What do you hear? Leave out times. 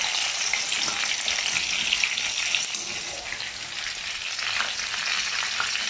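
Onion pieces deep-frying in hot oil in a steel wok: a steady sizzle throughout, with a few light knocks.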